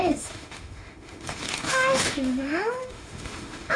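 Gift-wrapping paper crinkling and tearing as a present is unwrapped by hand, with a few short rustles about two seconds in, alongside brief vocal sounds from a child.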